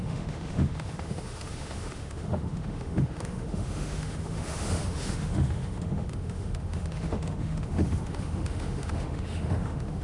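Rain striking a car's windshield and roof as irregular sharp taps, over a steady low rumble of wind buffeting the car. A rushing hiss swells briefly about four and a half seconds in.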